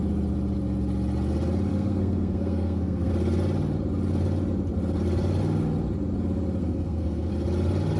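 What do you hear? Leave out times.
LSA-swapped LS V8 with a Brian Tooley Stage 2 cam in a Formula 242LS sterndrive boat, running on the trailer with water fed from a hose. It idles and is revved lightly.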